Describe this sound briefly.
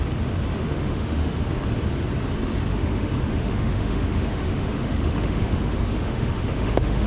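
Off-road vehicle driving slowly along a dirt forest trail: a steady low rumble of engine and tyres, with wind buffeting the microphone.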